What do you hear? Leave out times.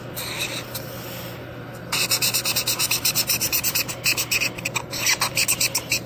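Felt-tip marker scribbling quickly back and forth on paper while colouring in, in dense runs of strokes with short pauses and a few sharp clicks. A steady low hum runs underneath.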